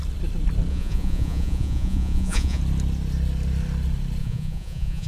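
A small engine running steadily off camera: a low hum that is strongest through the middle and eases near the end, with one short click about two and a half seconds in.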